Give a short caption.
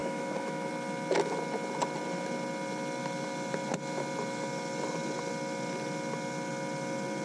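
Steady electrical hum made of several even, high tones.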